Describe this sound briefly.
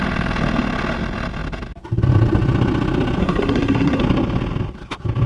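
A hand tool scraping along a white trim board in long strokes, with short breaks between them.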